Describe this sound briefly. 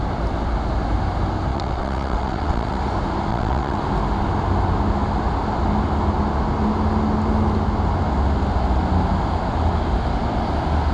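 Steady outdoor background noise, a low rumble and hiss with distant city traffic.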